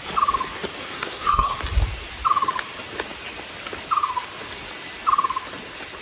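A small animal calling in the background: short chirps, each a quick run of pulses dropping slightly in pitch, repeated five times about a second apart. A short falling sound at the very start and a couple of low thumps about one and a half seconds in.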